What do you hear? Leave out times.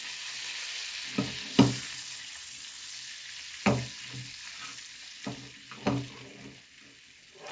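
Dried mint sizzling in hot oil and melted butter in a small frying pan as it is stirred with a metal spoon, the spoon knocking against the pan several times.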